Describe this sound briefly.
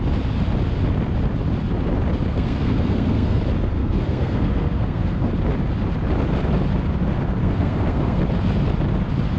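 Steady road and wind noise of a car travelling at expressway speed: an even, deep rush of tyres and air that never changes.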